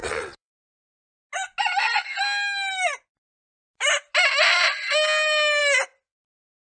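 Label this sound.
rooster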